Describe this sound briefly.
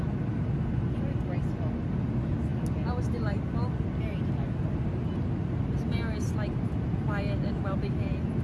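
Steady cabin noise of an airliner in flight: an even, loud low rumble of engines and airflow, with faint passenger voices over it.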